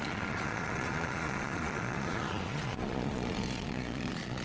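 Kubota's engine running steadily while being driven, close to the microphone, with its note shifting about three seconds in.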